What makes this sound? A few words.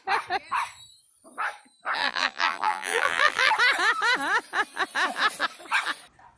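dog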